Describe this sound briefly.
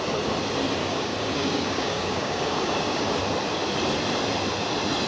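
Passenger coaches of an express train rushing past at speed, wheels clattering over the rail joints in a steady loud roar.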